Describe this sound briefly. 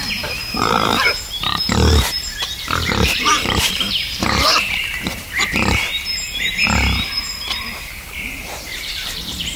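Wild boar piglets grunting and squealing.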